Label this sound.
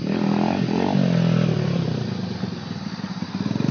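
dirt bike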